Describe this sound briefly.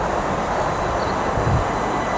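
Class 375 Electrostar electric multiple unit drawing slowly into the platform to stop: a steady rumble and hiss of the train rolling on the rails.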